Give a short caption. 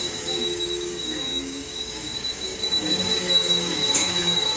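An electric appliance motor running with a steady high whine over a rush of air.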